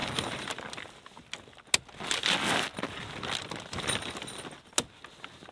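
Hot tent's fabric rustling and swishing as it is handled and pulled onto its pole frame, with a few sharp clicks, the loudest about one and a half seconds in and again about four and a half seconds in.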